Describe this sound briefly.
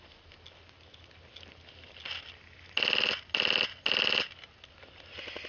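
A PolarStar high-pressure-air airsoft rifle firing close by.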